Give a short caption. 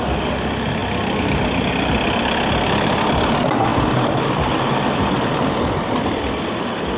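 A motor vehicle passing close by.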